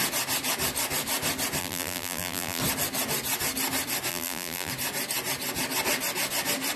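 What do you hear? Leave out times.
A 400-grit CBN plate in a handheld holder rubbed dry back and forth along a knife blade: a rhythmic rasping scrape as the blade is hand-finished after its machine grind.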